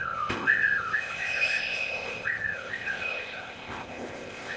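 A man whistling a tune in short notes with small slides up and down.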